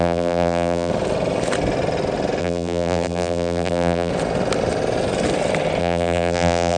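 A steady engine-like drone, even in level throughout, with a few faint ticks over it.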